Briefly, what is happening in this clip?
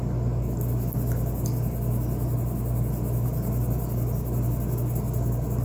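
A coloured pencil lightly shading on paper: a faint, soft scratching, over a steady low hum.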